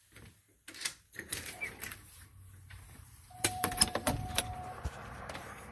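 Phone handling rustles and knocks, then a quick run of sharp clicks and knocks like a door being unlatched and opened, with a steady beep held for about a second and a half among them; after that, steady outdoor noise with a low hum.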